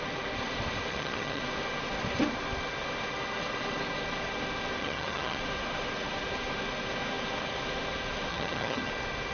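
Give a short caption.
U Mole MTS suction excavator truck running steadily in MTS mode with a constant whine, while its hydraulic power arm swings back to the transit position.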